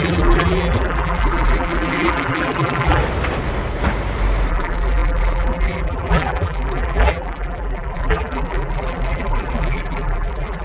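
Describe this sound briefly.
Heavy lorries and vans driving over a railway level crossing at close range: steady diesel engine rumble and tyre noise, broken by repeated sharp knocks as wheels cross the rails.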